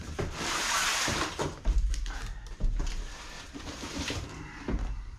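Cardboard boxes being unpacked: a loud scraping rustle as an inner carton is worked out of its outer box, then several dull thuds and softer rustling as the boxes are lifted and set down on the floor.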